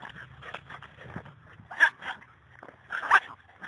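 Two young dogs play-fighting in grass: scuffling with short dog vocalisations, the loudest about two seconds in and again just after three seconds.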